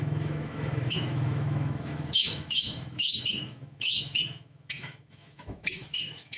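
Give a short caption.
Cockatiels calling with short, high-pitched chirps.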